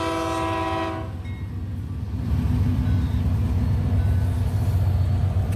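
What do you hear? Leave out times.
Freight diesel locomotive's air horn sounding three chords, long, short, long: the warning signal for an approaching grade crossing.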